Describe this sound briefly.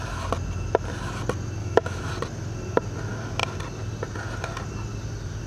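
Knife blade scraping dry bamboo into fine shavings for fire-saw tinder.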